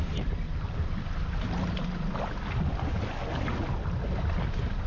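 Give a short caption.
Wind buffeting the microphone over choppy open sea, with waves splashing against the hull of an inflatable boat in irregular bursts.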